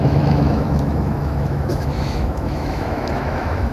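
Low, steady rumble of a car engine running, with a low hum that is a little louder in the first second or two.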